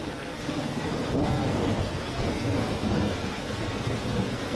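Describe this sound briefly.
Steady heavy rain falling on a window pane, with several low, rolling thunder rumbles that swell and fade.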